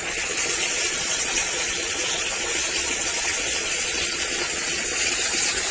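Water gushing steadily from a pipe into a fish tank during a water change.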